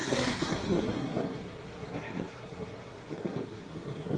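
Engine and road noise of a moving vehicle heard from on board, with wind buffeting the microphone.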